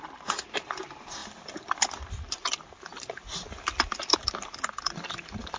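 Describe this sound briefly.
A horse chewing bread close up: irregular crunching and crackling with a few soft low thuds from the jaws, at a fairly low level.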